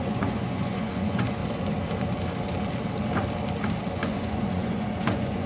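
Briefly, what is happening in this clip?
Eggplant omelettes sizzling steadily as they shallow-fry in oil in a nonstick pan.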